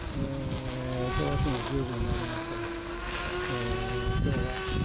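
Small engine of a brush cutter running steadily, its pitch dipping briefly twice.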